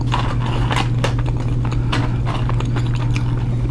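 A person chewing a mouthful of fast food, with small crunches and many short mouth clicks, over a steady low hum.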